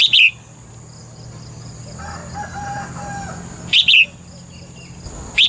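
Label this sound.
bulbul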